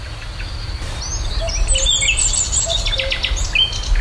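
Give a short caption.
Several songbirds singing and calling over a low rumble.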